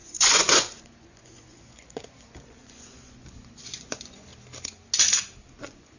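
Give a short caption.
Paper sticker labels being peeled from their backing and pressed and rubbed onto a cardboard box by hand: a series of short, sharp ripping and rubbing noises, about a dozen, with quieter scuffing in between.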